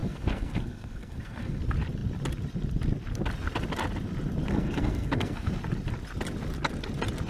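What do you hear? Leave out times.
Scott Genius full-suspension mountain bike riding down a rough rocky trail: tyres on loose rock with many sharp clicks and rattles of chain and frame over a low rumble.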